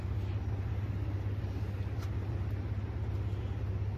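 A vehicle engine idling with a steady low hum, and a few faint knocks from a plastic kontiki being handled.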